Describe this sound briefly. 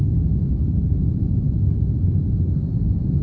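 Steady low rumble of an Airbus A330-300's engines and airflow, heard from inside the cabin as the airliner climbs out after take-off.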